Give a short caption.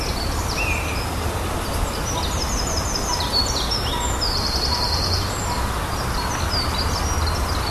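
Small birds singing over a steady low background rumble.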